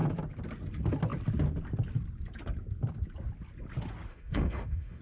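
Small waves lapping against a boat hull, with scattered light knocks and a sharper knock about four seconds in.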